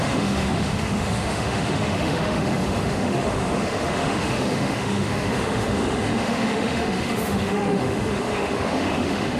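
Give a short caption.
Autorack freight cars rolling past close by: the steady rumble and clatter of steel wheels on jointed rail, with a thin high wheel squeal running under it.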